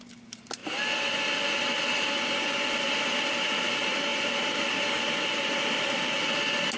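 A small electric motor with a fan switched on about half a second in, running steadily with a whine, and switched off abruptly near the end.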